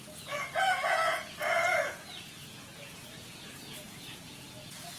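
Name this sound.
rooster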